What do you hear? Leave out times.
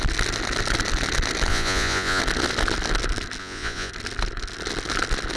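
Go-kart engine running hard on track, its note swelling and dropping away several times as the throttle is opened and lifted through the corners.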